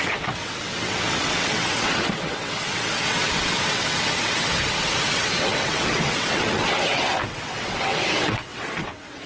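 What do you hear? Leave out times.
Numatic Henry cylinder vacuum cleaner running, its floor tool pushed over carpet.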